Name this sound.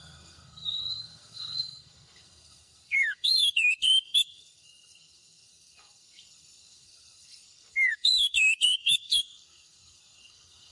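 magpie-robin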